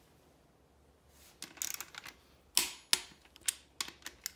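Craftsman click-type torque wrench ratcheting in short runs of light clicks, with two sharp louder clicks a little past the middle as it reaches its set torque, tightening engine main cap bolts to the final 56 ft-lb.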